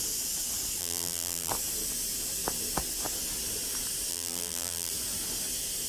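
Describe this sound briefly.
Pressure cooker hissing steadily with steam, with scattered light clicks and taps from peeling citrus with a plastic peeler in ski mittens.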